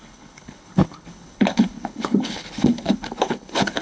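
Handling noise on a tabletop: after a quiet second and a half, a run of sharp clicks, knocks and rustles as hands put down a small glue tube and move things about.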